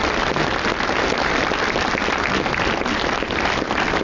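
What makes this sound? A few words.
applause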